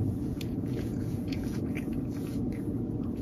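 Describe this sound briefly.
A domestic cat chewing dry kibble.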